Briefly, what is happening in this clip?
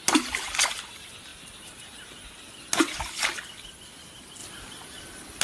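Long wooden fishing pole slapped down onto the river surface.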